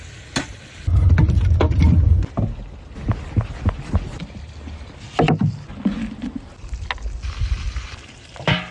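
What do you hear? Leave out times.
A series of food-preparation sounds.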